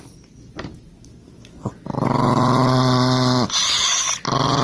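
Chihuahua growling: two long, steady growls, the first starting about two seconds in and the second after a short break.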